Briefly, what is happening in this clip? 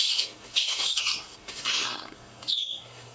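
Arctic ground squirrel calling: clusters of loud, high-pitched chirps and squeaks, some sweeping down in pitch.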